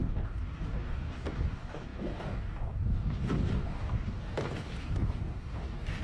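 Water lapping and sloshing against a small boat's hull, with irregular light knocks and gurgles about once a second. A low wind rumble on the microphone runs underneath.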